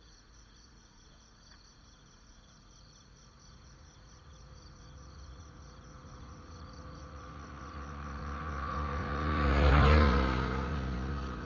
新龍路, Xinpu Township - Insects sound
Next to the farm, Traffic sound, Insects, Binaural recordings, Sony PCM D100+ Soundman OKM II
Hsinchu County, Taiwan, 19 September 2017